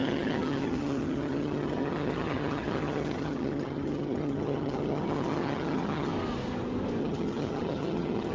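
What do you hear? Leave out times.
Sand rail engine running hard, its pitch rising and falling again and again as the throttle is worked.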